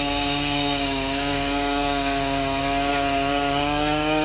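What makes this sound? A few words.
chainsaw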